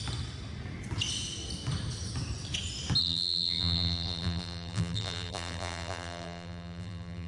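Basketball game sounds on a hardwood gym floor: the ball bouncing, sneakers squeaking and players calling out. About two and a half seconds in comes the loudest sound, a high squeal lasting nearly a second.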